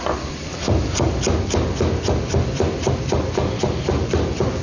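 Chef's knife slicing carrots thinly on a plastic cutting board: a steady run of sharp chopping taps, about four a second, settling into its rhythm about a second in.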